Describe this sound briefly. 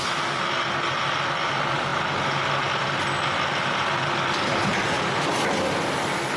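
Steady running noise of a rotor aluminium die-casting machine and its factory surroundings, with a few short pneumatic hisses.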